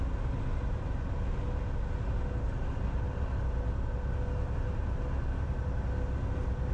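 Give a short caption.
Semi-truck driving on the highway: a steady low rumble of engine and road noise with a faint even hum above it, unchanging throughout.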